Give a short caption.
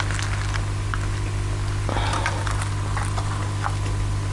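A steady low electrical hum runs under scattered small clicks and light rustling from handling at a repair bench.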